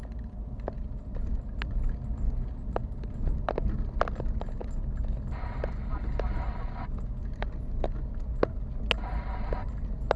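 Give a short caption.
Car driving over a rough unpaved road, heard from inside the cabin: a steady low rumble with frequent sharp clicks and knocks from the bumpy surface.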